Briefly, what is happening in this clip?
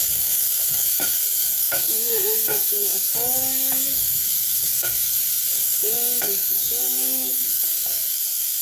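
Diced bacon and onion sizzling steadily as they fry in their own rendered fat in a stainless steel saucepan, with a few light clicks now and then.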